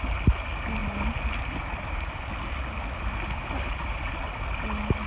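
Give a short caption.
Small creek running over rocks, a steady rushing of water.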